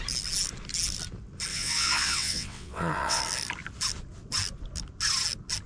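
Fishing reel ratcheting in irregular bursts while a hooked fish is played on a jigging rod, with one longer run about one and a half seconds in.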